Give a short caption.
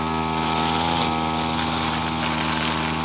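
Petrol brush cutter fitted with nylon trimmer line, running steadily at high revs.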